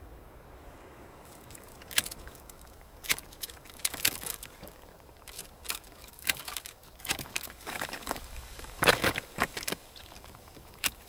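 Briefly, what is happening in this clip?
Hand pruning shears cutting dry grapevine canes.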